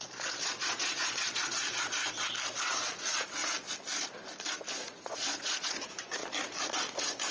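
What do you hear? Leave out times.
Quick back-and-forth rubbing strokes of a hand-held abrasive against the rim of a segmented wooden bowl blank, evening out the surface and its fuzzy torn grain. A faint low hum runs underneath.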